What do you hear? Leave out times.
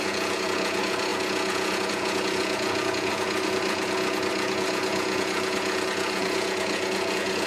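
An old wood lathe running at a steady speed with a constant mechanical hum and rattle, while a skew chisel is worked along a spinning ash spindle.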